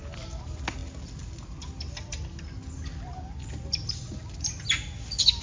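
Short animal chirps and squeaks over a low steady background, with scattered sharp clicks and rustles that bunch together a little past the middle.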